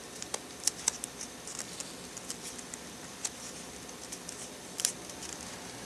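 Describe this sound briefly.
Sheet of origami paper being folded and creased by hand: faint, irregular crinkles and sharp little clicks as the paper is pressed and flattened.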